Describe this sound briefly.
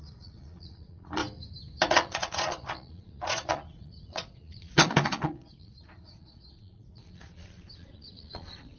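Hand ratchet and socket fastening the exhaust heat shield's bolts: scattered clicks and knocks of the tool and metal parts.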